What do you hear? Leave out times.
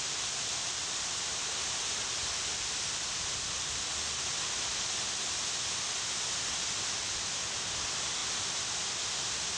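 Floodwater pouring over stone walls and terraced rock ledges, a steady loud rush of falling water.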